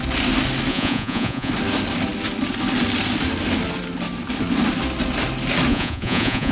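Thin plastic biohazard bag crinkling and rustling continuously as it is worked down and fitted inside a trash can as a liner.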